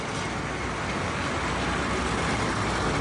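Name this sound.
brick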